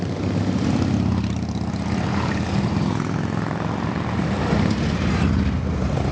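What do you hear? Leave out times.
A long stream of cruiser and touring motorcycles riding past at low speed, their many engines running together in a continuous low rumble that swells and eases as individual bikes pass close by.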